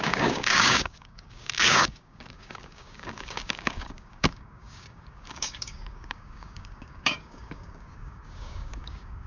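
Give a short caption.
Hook-and-loop straps on a soft ballistic vest ripped apart.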